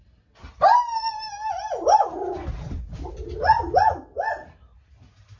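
A dog whining: one long wavering high-pitched call about half a second in, then three or four short yelps near the end.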